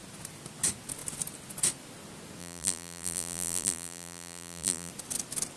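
Red canary picking at daikon radish leaves: faint, irregular little clicks and nibbling. A sharper tick comes evenly about once a second throughout.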